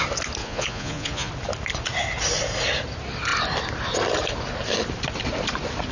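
Eating cooked clams: sharp clicks of the shells being handled and picked at, with slurping and chewing as the clams are eaten from the shell.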